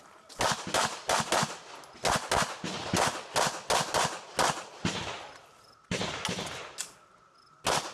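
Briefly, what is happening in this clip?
Rapid pistol shots fired in quick pairs and longer strings.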